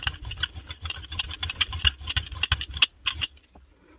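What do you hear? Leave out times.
A brayer rolling paint across a gel printing plate.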